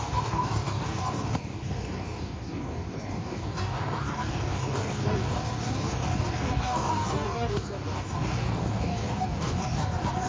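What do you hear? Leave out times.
Gas go-kart engines running as karts climb a steep ramp, a steady mechanical hum, with people talking nearby.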